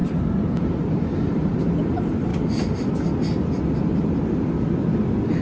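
Steady low rumble of jet airliner cabin noise in flight, with a few faint light rustles about halfway through.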